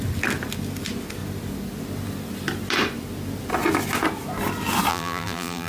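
Plastic knife cutting through packed kinetic sand, making short crunchy scrapes. A sharp click about two and a half seconds in is the loudest sound. Further scrapes and taps follow as the plastic tools are handled.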